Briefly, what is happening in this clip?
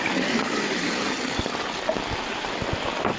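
Steady rain falling, with many individual drops ticking sharply close by, over water running and splashing through a muddy channel into a bamboo fish trap.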